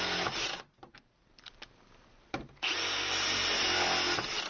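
Milwaukee M18 FUEL Surge hydraulic oil impulse driver driving screws in two runs: a short one at the start and a longer one of about two seconds beginning about two and a half seconds in, with a few light clicks between them.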